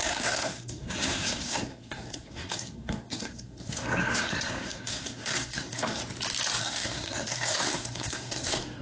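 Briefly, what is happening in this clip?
Foil Panini Mosaic trading-card packs crinkling and tearing as they are ripped open and handled, in irregular bursts with quieter stretches between.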